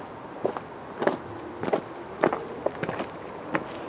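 Footsteps of a person walking at a steady pace over dry leaf litter and ground: about six crunching steps.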